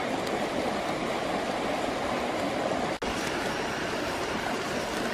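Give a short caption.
Steady rush of a shallow stream running over rocks.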